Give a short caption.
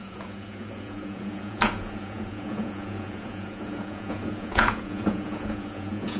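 Kitchen knife cutting through apples and striking a wooden cutting board: a few sharp knocks.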